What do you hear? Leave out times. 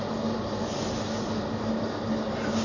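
Steady hum of kitchen machinery holding a few fixed low tones. A few short scraping hisses are laid over it.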